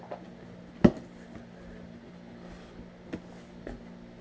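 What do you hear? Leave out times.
Packing tape on a cardboard mailing box being cut with a knife and the flaps pulled open: a handful of scattered sharp scrapes and cardboard snaps.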